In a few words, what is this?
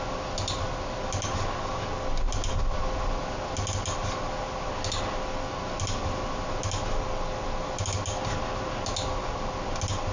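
computer mouse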